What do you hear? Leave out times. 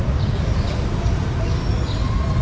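A cat crunching dry kibble close up, with scattered short crunchy ticks over a steady low rumble and faint bird chirps.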